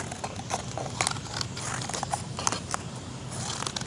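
Scissors snipping slits into a folded paper postcard: several faint, short snips at irregular intervals.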